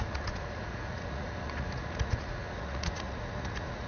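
Computer keyboard keystrokes: a quick cluster of clicks at the start, then a few scattered single keypresses later on, over a steady low hum.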